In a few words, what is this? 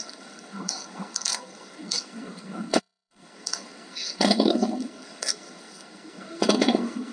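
knocks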